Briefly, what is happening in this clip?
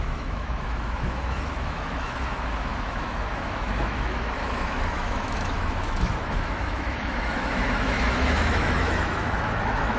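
City street traffic at an intersection: a continuous low rumble of engines and tyres, with cars passing one after another, each swelling and fading.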